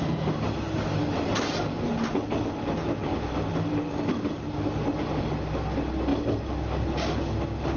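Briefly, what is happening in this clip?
Diesel railcar running on a single-track line: a steady engine and drivetrain hum with scattered clacks of the wheels over rail joints.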